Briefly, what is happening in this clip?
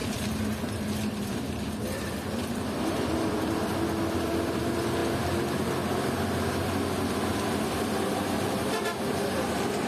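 A bus engine and road noise heard from inside the cabin while driving. The engine pitch falls and rises with speed, and horns honk several times.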